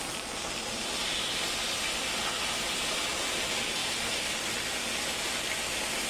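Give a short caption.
Hamburger patty and bacon strips frying on a hot griddle, sizzling steadily.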